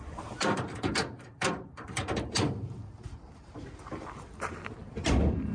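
A few sharp clicks and knocks, then the hood of a 2022 Toyota Corolla Hybrid slams shut with one loud bang about four and a half seconds in.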